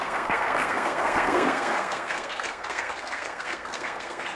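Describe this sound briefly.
Audience applauding.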